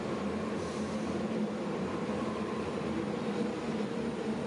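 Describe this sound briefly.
Hamburg S-Bahn class 472 electric train running on curved track toward the listener, with a steady hum.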